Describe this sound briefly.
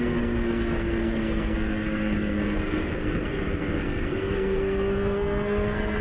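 BMW S1000RR inline-four engine running at highway speed, heard from the rider's seat with wind rush.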